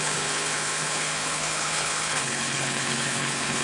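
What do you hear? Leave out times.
Chevrolet Corvette C7.R GTE race car's V8 engine heard from inside the cockpit, accelerating hard at full throttle.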